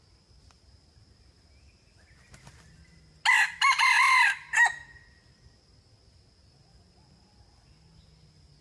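Red junglefowl rooster crowing once about three seconds in: a short crow of a few linked notes ending in a brief clipped final note.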